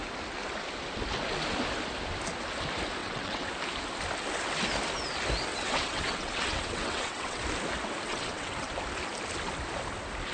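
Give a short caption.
Whitewater rushing and splashing around a kayak running small river rapids, a steady hiss of moving water.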